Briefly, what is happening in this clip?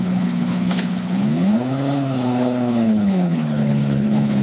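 Ford Fiesta RS WRC rally car's 1.6-litre turbocharged four-cylinder idling steadily.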